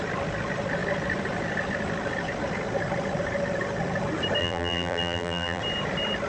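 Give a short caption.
Forklift running and moving about at close range, with two spells of rapid warning beeps from its alarm and a few sharp metal knocks.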